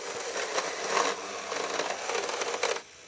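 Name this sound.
mixer motor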